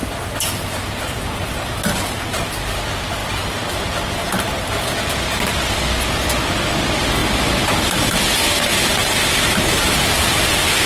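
Light, steady rain with scattered single drips ticking on corrugated roof panels, a drop landing every second or so, the patter growing slightly louder near the end.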